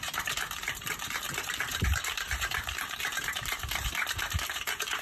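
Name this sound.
cocktail shaker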